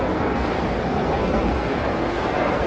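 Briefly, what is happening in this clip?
A vehicle engine idling, a steady low rumble with an even haze of noise.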